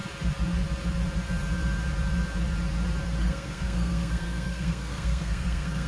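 Lawn mower running steadily: an even, low engine hum with a faint steady whine above it.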